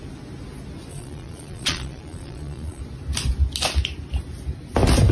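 Steady low hum of a big store's background, with a few sharp clicks or taps in the middle, then a louder burst of rustling noise near the end.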